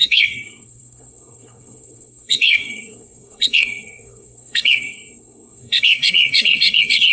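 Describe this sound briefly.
Sooty-headed bulbul singing.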